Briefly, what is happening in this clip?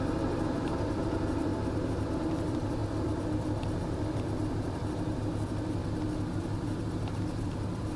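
Old car's engine running steadily as it drives along, its hum slowly fading with distance.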